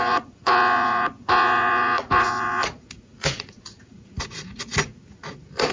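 Jammed Rivarossi 0-8-0 model locomotive motor buzzing at a steady pitch in four short bursts as power is applied through test leads, stalled and not turning because something is lodged inside the motor. Several sharp clicks follow, the loudest about five and a half seconds in.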